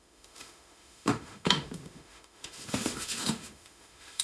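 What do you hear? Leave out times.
Irregular clinks, taps and scrapes of small metal parts being handled: a screwdriver working a jubilee clip and steel jig plates being fitted onto an anti-roll bar drop link.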